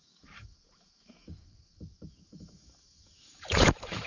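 A few faint knocks and water sounds, then a sudden loud splash about three and a half seconds in as a released smallmouth bass kicks free of the hand and swims off.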